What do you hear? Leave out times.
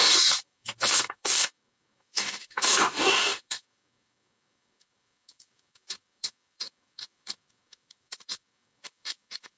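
Metal calligraphy nib scratching and scraping across paper in short pen strokes.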